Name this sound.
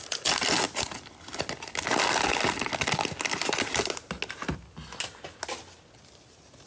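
card pack wrapper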